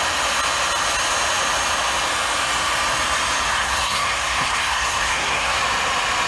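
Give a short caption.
Electric heat gun blowing steadily, its fan and motor running without a break, while it heats the Aerograph air compressor's pulley so the wheel expands on its shaft.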